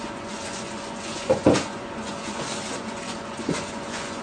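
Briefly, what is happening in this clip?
Light knocks and clicks of kitchen dishes and utensils being handled during cooking, scattered and irregular.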